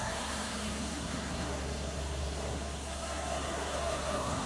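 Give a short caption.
Finn bark blower truck's engine and blower running steadily: a constant mechanical hum over a wide airy rush.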